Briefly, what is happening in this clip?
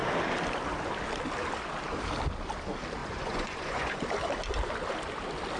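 Small waves washing against rocks, with wind buffeting the microphone and a few light clicks and knocks.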